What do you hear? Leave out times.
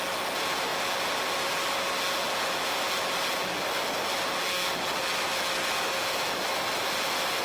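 RC model airplane in flight, heard from a camera mounted on it: a steady motor and propeller whine over constant rushing air.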